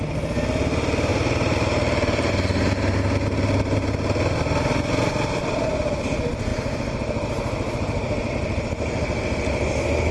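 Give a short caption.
Kawasaki KLR 650 single-cylinder motorcycle engine running as the bike pulls away from a stop and moves off through an intersection.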